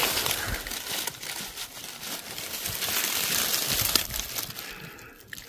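Dry leaf litter and twigs rustling and crackling as a gloved hand brushes through them, with many small crackles; it dies down briefly near the end.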